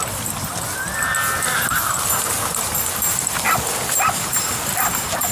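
Horses walking past through tall grass, with a steady patter of hoof falls and fine high jingling from their tack. About a second in comes a held, high whining animal call, and a few short sharp calls follow later on.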